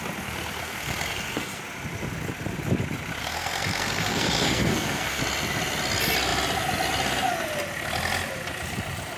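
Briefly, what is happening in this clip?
Diesel engines of heavy construction machinery running steadily.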